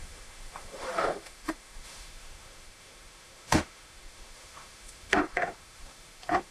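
Knife chopping through raw chicken onto a wooden cutting board: about five sharp knocks at uneven intervals in the second half, with softer handling noises before them.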